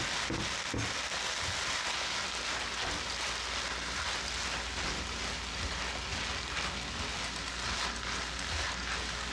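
Rice and vegetables frying and sizzling in a large nonstick pan, soy sauce just added. Three sharp knocks in the first second, then a spatula stirring and scraping through the rice over the steady sizzle.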